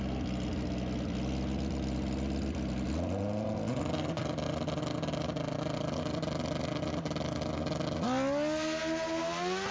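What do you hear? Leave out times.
Drag motorcycle engine idling steadily with a few light blips of the throttle.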